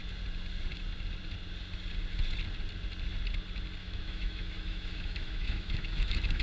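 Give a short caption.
Honda Dio scooter's engine running on the move, with wind on the microphone.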